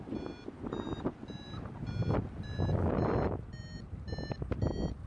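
Paragliding variometer beeping in short repeated tones, about three a second, signalling that the glider is climbing in lift. Gusts of wind rush over the microphone underneath.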